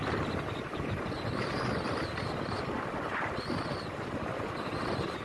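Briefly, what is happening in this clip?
Steady rush of wind on the microphone of a moving motorcycle, mixed with the motorcycle's engine and tyre noise.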